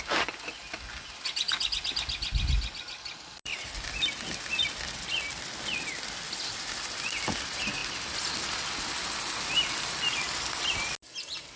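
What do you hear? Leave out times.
Small birds chirping over and over, with bacon sizzling on a griddle over a butane camp stove, and a few sharp clicks and knocks.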